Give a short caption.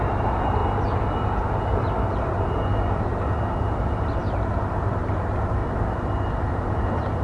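Diesel engine running sound from the onboard sound decoder of a Bachmann Class 66 model locomotive, played through the model's own speaker. It is a steady drone that fades slightly as the loco draws away.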